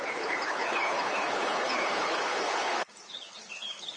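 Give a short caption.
Loud rushing water with small birds chirping over it.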